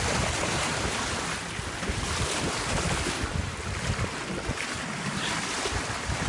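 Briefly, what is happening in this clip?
Wind buffeting the microphone over sea water rushing and splashing along a sailboat's hull.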